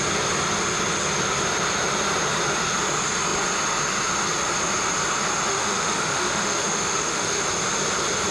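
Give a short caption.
Sandblasting nozzle running continuously, a loud steady hiss with a high whistle through it, as abrasive strips two-pack epoxy paint off a steel narrowboat rudder.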